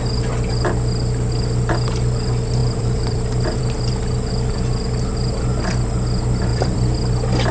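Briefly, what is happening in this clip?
Insects singing steadily, cricket-like: a continuous high-pitched trill with an evenly pulsed chirping a little lower. Under them runs a low steady hum, with scattered faint clicks.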